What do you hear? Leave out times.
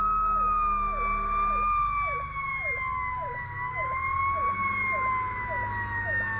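Fire engine's mechanical siren heard from inside the cab.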